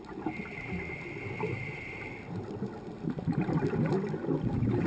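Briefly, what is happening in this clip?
Scuba regulator breathing underwater.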